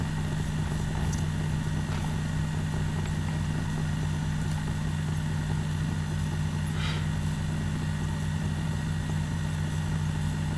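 A steady low hum, with a few faint clicks.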